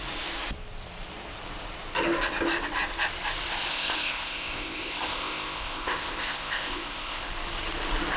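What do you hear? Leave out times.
Beef burger patties and onions sizzling on the steel plate of a Pit Boss Ultimate two-burner gas griddle, with a metal spatula scraping and clicking on the plate.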